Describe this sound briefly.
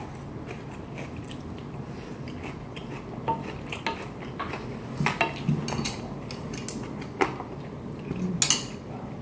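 Spoon clinking and scraping against a ceramic bowl as curry rice is scooped up, with quiet chewing between bites.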